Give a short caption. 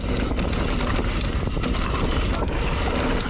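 Mountain bike descending a jump trail at speed: wind buffeting the microphone over the steady rush of tyres on dirt, with frequent short knocks and rattles from the bike over bumps and landings.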